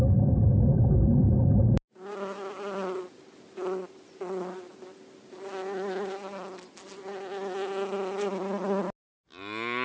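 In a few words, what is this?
bee, calf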